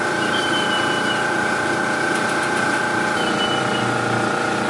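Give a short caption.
A steady machine drone made up of many held tones.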